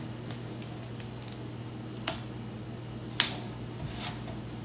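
A few faint, sharp clicks and taps, about a second apart, from a plastic craft transfer sheet being handled and positioned on a chalkboard. A low steady hum runs underneath.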